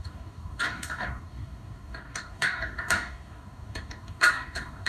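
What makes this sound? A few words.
ratchet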